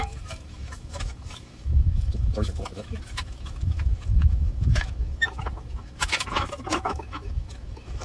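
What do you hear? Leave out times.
Sheet-metal panel being shaped on a homemade English wheel, rolled back and forth between the upper wheel and the lower anvil die.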